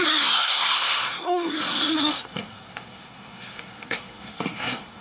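A person's breath and voice close to the microphone: a loud, breathy rush with a short low hum at the start and a longer hum about one and a half seconds in. A few faint clicks follow.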